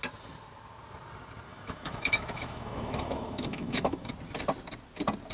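Hydraulic floor jack worked by its handle: a sharp click about a quarter second in, then a run of metal clicks and clinks over a soft hiss in the middle seconds. The jack is not lifting, which the owner takes for a failed jack.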